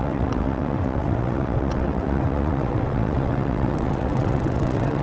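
Steady low rumble of outdoor background noise, with two faint clicks about a half and one and a half seconds in.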